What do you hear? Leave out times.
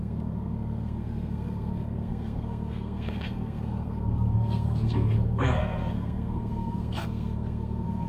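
Yamaha VMAX SHO 250 outboard, a V6 four-stroke, running at idle with a steady low hum.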